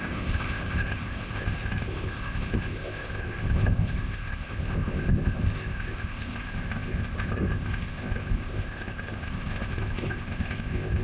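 Wind buffeting the microphone in a steady, gusty low rumble, with a thin steady high whine underneath.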